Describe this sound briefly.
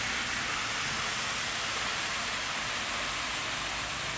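Cars driving slowly through shallow floodwater: a steady hiss of tyres swishing and spraying water, over a low engine hum.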